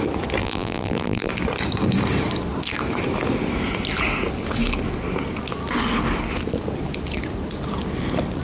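Close-miked eating of black forest cake: wet chewing with sharp mouth clicks and smacks scattered throughout, and a plastic spoon cutting into the cake about five and a half seconds in.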